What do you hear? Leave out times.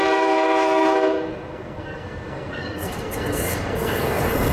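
Amtrak train horn.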